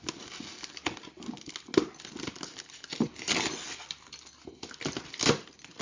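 Packing tape and a plastic label sleeve being picked at and peeled off a cardboard shipping box, with irregular crinkling, tearing and scratching sounds, the loudest about 1.5, 3.2 and 5.2 seconds in.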